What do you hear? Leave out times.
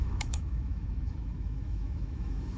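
Street traffic ambience.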